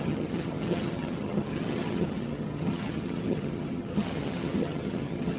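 Car windshield wipers sweeping back and forth in the rain, a soft knock about every two-thirds of a second, over a steady hum and hiss inside the car's cabin.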